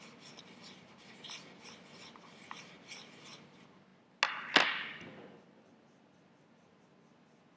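Paintbrush bristles scraping and dabbing in a plastic palette well while mixing paint, faint and scratchy. About four and a half seconds in come two sharp knocks close together, the second louder with a short ring, as the plastic palette is set down on the table.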